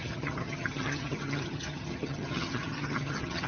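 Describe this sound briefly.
Brastemp Vantage top-load washing machine washing a load of towels: steady sloshing and splashing of water and laundry in the basket over a low, constant motor hum.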